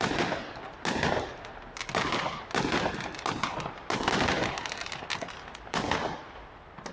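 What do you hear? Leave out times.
Fireworks exploding in the sky.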